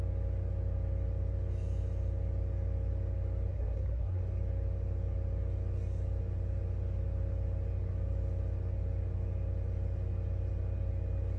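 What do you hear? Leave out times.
Steady low hum of soldering-bench equipment running, such as the board preheater.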